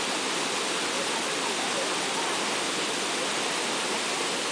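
Waterfall's white water rushing steadily over rock, close by.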